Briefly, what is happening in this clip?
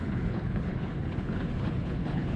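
Steady engine and road rumble heard from inside a moving road vehicle.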